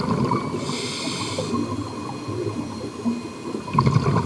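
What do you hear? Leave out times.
Scuba regulator breathing heard underwater: a short hiss on each inhale.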